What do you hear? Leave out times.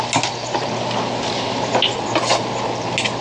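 Metal knife tapping and scraping on a plastic cutting board in quick, irregular clicks as fish cake paste is cut into portions, over the steady sizzle of hot frying oil.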